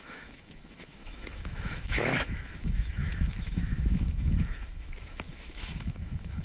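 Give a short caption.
Flock of sheep grazing.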